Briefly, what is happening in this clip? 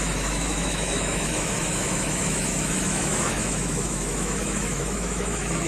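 Motorcycle engine running at a fairly steady speed while riding, with wind rushing over the microphone.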